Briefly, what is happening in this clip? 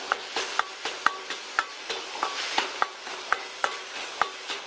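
Minced meat sizzling as it is stir-fried in a wok on a gas camp stove. A spatula and ladle scrape and clack against the wok.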